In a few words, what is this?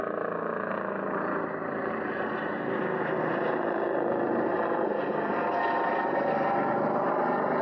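light aircraft engine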